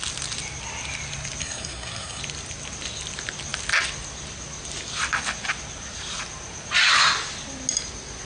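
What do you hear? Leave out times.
Handling sounds as water spinach cuttings are pushed through the holes of a plastic basket into soil.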